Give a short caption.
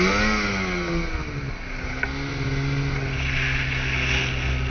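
Snowmobile engine revving up and down over and over while riding through deep powder snow.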